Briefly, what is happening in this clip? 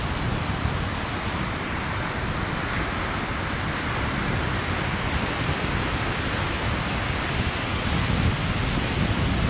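Ocean surf breaking on a sandy beach: a steady, even rush of noise with a low, fluctuating rumble underneath.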